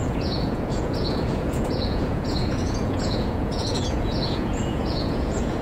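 A small bird chirping over and over, short high chirps about two a second, over a steady low background noise.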